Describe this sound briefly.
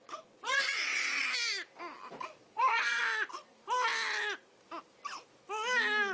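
Newborn baby crying hard.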